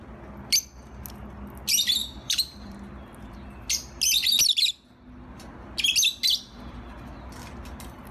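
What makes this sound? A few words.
lovebird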